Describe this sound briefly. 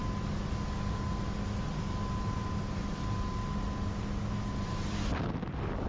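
Twin Volvo Penta D4 diesel engines running steadily under way, heard from the helm with a steady high tone over the engine drone.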